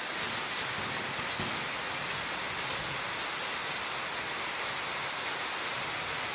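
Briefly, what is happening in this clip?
Heavy rain falling steadily on the roofs, an even, unbroken hiss.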